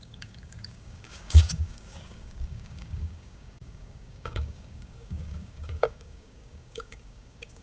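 Kitchen handling sounds: one sharp knock about one and a half seconds in, then a few light clinks and taps, one of them ringing briefly, as a metal fine-mesh strainer is set over a plastic measuring jug. Soft wet squishing and dripping of thick canelé batter accompanies them.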